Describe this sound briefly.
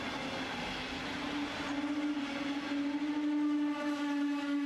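Double-deck passenger train passing at speed: a steady rolling rumble with a held humming tone and overtones on top.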